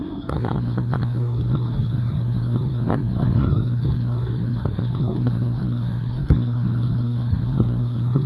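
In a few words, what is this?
aquarium pump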